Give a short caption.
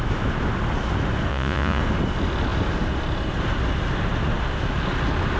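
Honda Super Cub C125's single-cylinder four-stroke engine and exhaust running under way.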